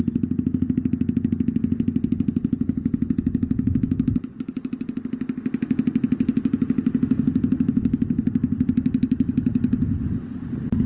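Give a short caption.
Engine of a homemade farm truck running with a fast, even beat as it hauls a heavy load of rice sacks through soft mud.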